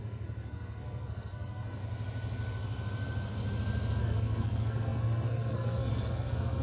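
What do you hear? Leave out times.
Heavy freight train passing close by: a locomotive's engine drone with a rising whine as it approaches.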